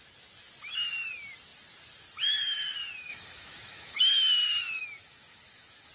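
Northern goshawk chick giving three drawn-out, wailing food-begging calls, each sliding downward in pitch and each louder than the one before.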